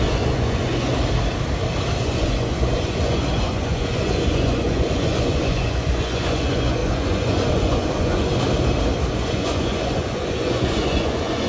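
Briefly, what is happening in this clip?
A freight train's open-top gondola wagons rolling past close by: a steady rumble of steel wheels on rail with a repeated clickety-clack from the passing wheelsets.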